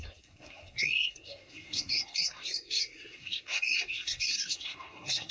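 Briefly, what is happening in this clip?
A flock of lovebirds chirping and chattering, in repeated bursts of shrill calls.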